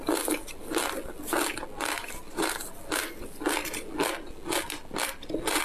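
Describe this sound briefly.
Close-miked biting and chewing of frozen passion fruit coated in sesame seeds: the ice crunches and crackles in a quick, unbroken run of sharp cracks.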